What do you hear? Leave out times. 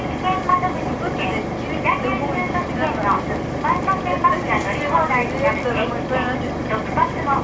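People talking inside a 1992 Nissan Diesel U-UA440LSN city bus, over the steady hum of the bus's diesel engine idling while the bus stands at a stop.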